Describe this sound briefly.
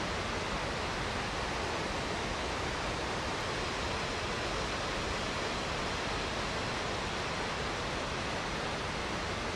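Dettifoss waterfall: a dense, steady rush of heavily falling water.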